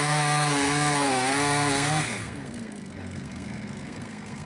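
Royal two-stroke chainsaw cutting into an upright log, its engine pitch wavering under load. About two and a half seconds in the engine falls off sharply and runs on quieter as the saw is lifted out of the cut.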